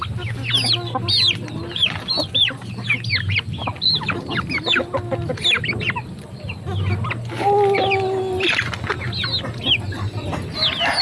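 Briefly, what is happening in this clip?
A flock of brown hens clucking and calling as they crowd around food held out to them, over many short, high, falling chirps.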